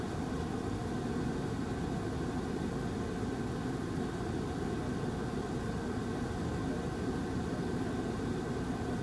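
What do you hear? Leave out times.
Diesel engine of a Hankyu non-step city bus (No. 383) running steadily, heard from inside the bus with a low, even drone and a faint steady whine, without any clear rise or fall in revs.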